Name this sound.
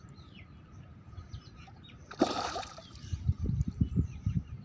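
fish splashing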